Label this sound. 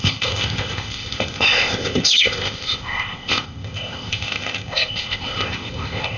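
budgie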